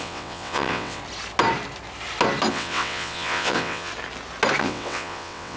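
Sharp knocks, about one a second, each with a short metallic ring: someone striking at the ice-crusted rear axle of a truck from underneath.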